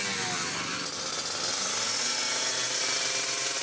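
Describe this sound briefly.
Kawasaki Ninja RR 150 single-cylinder two-stroke engine running fast through an aftermarket racing exhaust, its pitch slowly climbing.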